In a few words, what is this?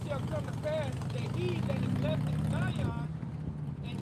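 voices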